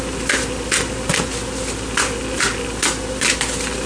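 A deck of cards being shuffled by hand, overhand: short, sharp slaps of the cards about twice a second.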